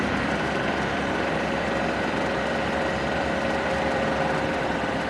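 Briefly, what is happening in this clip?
United Power GG950DC portable generator's small two-stroke engine running steadily.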